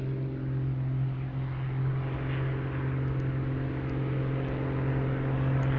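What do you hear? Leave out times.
Van's RV-7 light aircraft's piston engine and propeller at full take-off power, a steady drone holding one pitch as the plane lifts off and climbs away.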